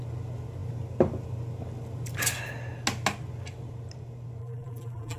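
Tableware being handled: a soft knock, then a drinking glass set down on the table with a bright clink that rings briefly, followed by two sharp clicks and a few faint ticks. A steady low hum runs underneath.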